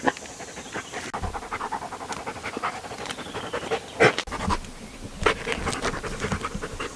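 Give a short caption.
A Belgian Malinois panting hard, with scattered sharp clicks and scrapes of its teeth gnawing a rock.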